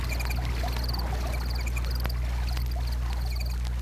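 Night chorus of chirping insects and frogs: short high chirps repeat a little more than once a second over a steady low hum, with a few faint clicks.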